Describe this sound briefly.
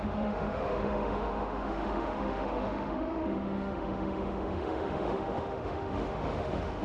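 CN freight train at a level crossing, with the crossing-signal bell ringing steadily.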